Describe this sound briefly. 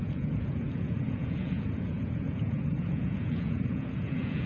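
Steady low rumbling outdoor background noise with no distinct events, and a faint high pulsing hiss above it.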